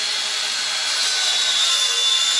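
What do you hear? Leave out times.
Angle grinder with its disc cutting into a block of ash wood. Its high whine sags in pitch as the disc bites into the cut and picks up again as it is eased off, several times over.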